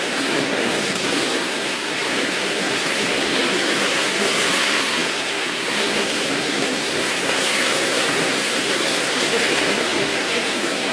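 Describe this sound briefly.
Ocean surf washing onto a beach.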